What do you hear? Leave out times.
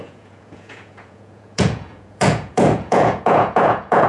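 A hammer driving a wooden dowel into a drilled hole in a timber beam.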